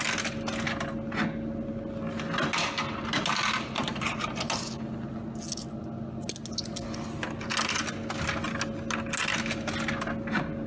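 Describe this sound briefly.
50p coins clinking and clattering in a vending machine: they are fed through the coin mechanism and drop into the change-return cup, where a hand scoops them out, in repeated bursts. A steady low hum runs underneath.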